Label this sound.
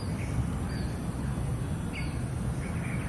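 air rifle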